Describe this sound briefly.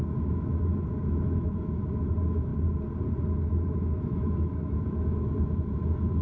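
Gas furnace running with a loud, steady rumble as its burners light and burn.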